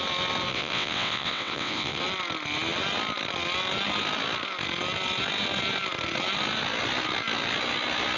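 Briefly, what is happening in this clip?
Small two-stroke Robin petrol engine running at high revs, driving a 6 cm four-blade propeller on a stainless shaft in water, with the water churning and splashing. Its pitch wavers as the propeller bites the water and loads the engine slightly.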